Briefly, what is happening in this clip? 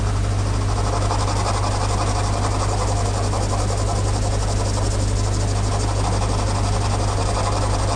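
Coloured pencil scratching on drawing paper as it shades, in two long spells with a pause between them.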